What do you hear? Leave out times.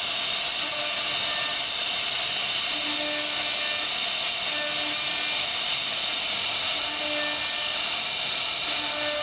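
CNC router spindle running at high speed with a steady high-pitched whine and hiss as its cutter carves a pattern into a wooden board.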